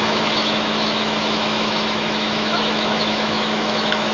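SA135 diesel railcar standing with its engine idling: a steady drone that holds one pitch throughout.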